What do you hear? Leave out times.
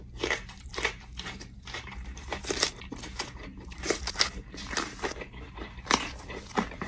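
Crunching bites and chewing of a raw chile pepper, close to the mic.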